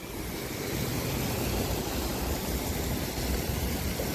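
Steady splashing of a water fountain, with a low traffic rumble underneath.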